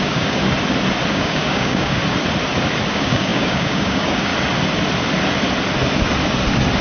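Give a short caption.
Waterfall plunging into a rock pool: a steady rush of falling water.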